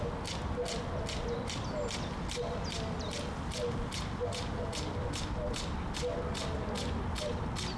Soundscapes > Urban
Recording of a garden sprinkler, in the background you can hear birds, city-noise, and some people. Zoom F3 Rode NTG-5
birds, garden, lawn, outdoor